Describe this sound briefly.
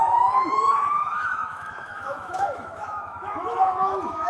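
Several emergency-vehicle sirens wailing together, each a slow rising and falling wail, overlapping and out of step with one another.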